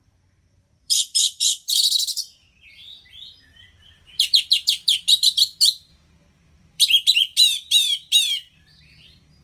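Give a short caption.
Orange-headed thrush singing in loud phrases of rapid, repeated high notes.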